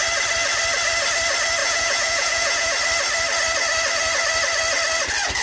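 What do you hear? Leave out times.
Honda GX630 V-twin petrol engine of a pressure washer starting.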